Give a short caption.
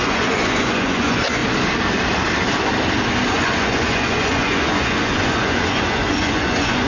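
Intermodal freight cars (double-stack container cars and trailer flatcars) rolling past close by: a steady rumble of steel wheels on rail.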